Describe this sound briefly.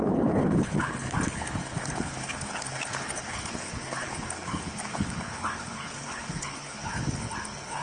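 Horse cantering on soft arena dirt.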